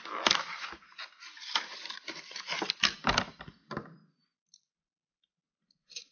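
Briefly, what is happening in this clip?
Stiff plastic retail packaging being pulled open and handled.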